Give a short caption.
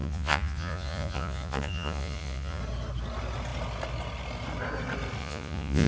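Large-room background: a steady low hum and faint distant voices.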